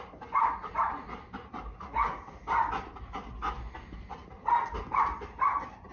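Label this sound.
dog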